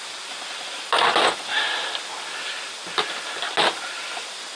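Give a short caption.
Pruning cutters snipping through small juniper branches.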